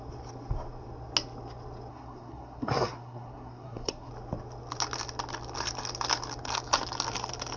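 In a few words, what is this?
wrapper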